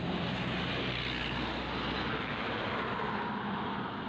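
Road traffic passing close by: a steady rumble of trucks and cars with tyre noise, the low rumble easing off about three and a half seconds in.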